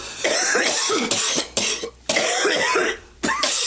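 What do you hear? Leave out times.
A long breathy draw on three HHC disposable vape pens held together.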